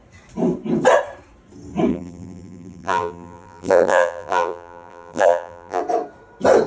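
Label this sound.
dog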